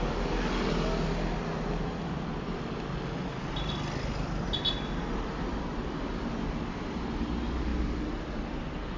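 Steady street traffic: cars driving past on the road, a continuous rumble of engines and tyres. Two brief high tones come about halfway, and a single short sharp knock comes near the end.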